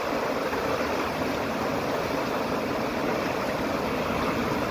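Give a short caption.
Fast, shallow creek rushing and splashing over rocks and boulders in a steady, unbroken rush of water.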